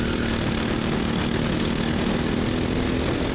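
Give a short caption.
Racing kart engine under race load.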